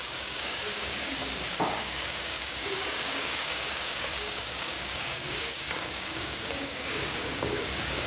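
Chicken pieces and red onion sizzling in a wok, a steady frying hiss, while a spatula stirs and scrapes them around the pan with an occasional knock.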